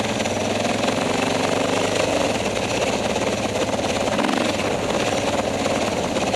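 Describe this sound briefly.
Dirt bike engine running steadily while riding a rough trail, heard from the bike carrying the camera.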